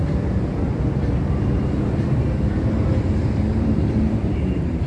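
Steady city street traffic noise, a continuous low rumble of passing vehicles, with a faint engine hum rising for a second or two around the middle.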